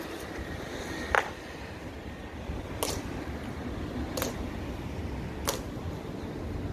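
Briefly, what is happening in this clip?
Honor guards' boot heels striking the pavement in a slow ceremonial march.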